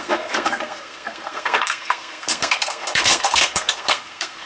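Wooden spatula knocking and scraping against a metal frying pan as cabbage is stir-fried: irregular clicks and knocks, thickest about two and a half to three and a half seconds in.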